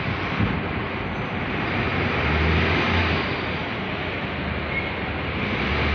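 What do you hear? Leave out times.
Heavy diesel vehicle's engine running, its low rumble rising and falling.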